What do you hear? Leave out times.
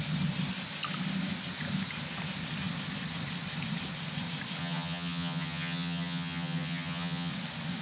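Small waves lapping and trickling against a wet rock at the water's edge, over a steady low hum.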